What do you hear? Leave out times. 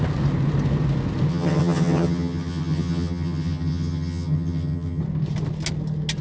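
A car's engine and road noise heard from inside the cabin: a steady low hum.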